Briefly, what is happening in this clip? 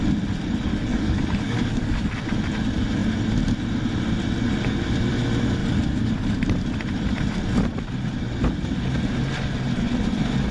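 Rally car engine running hard, heard on board while driving fast on a dirt track, with its pitch shifting up and down over a steady rumble of road and wind noise.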